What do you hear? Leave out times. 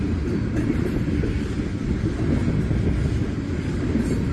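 Freight train cars rolling past a grade crossing: a steady heavy rumble with a continuous irregular clatter and clicking of steel wheels on the rails.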